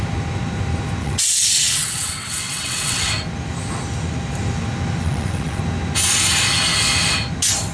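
Pressurised oxygen hissing from an Airbus A320 flight-crew quick-donning oxygen mask as it is put on and breathed through. It comes in bursts: a two-second hiss about one and a half seconds in, then shorter ones near the end, over a steady low rumble.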